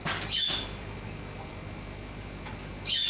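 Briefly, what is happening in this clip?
Villiers Mk10 two-stroke engine being spun over at the flywheel.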